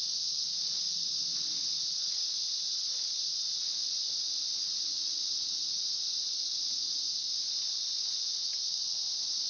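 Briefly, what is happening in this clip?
Steady high-pitched drone of insects trilling without a break. Faint soft rustles and light clicks now and then, from a hammock strap being wrapped and handled round a tree trunk.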